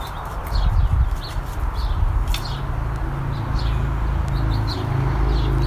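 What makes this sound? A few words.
birds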